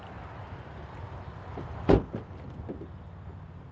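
Pickup truck door being handled: one loud thump about two seconds in, then a couple of light clicks, over a steady low background hum.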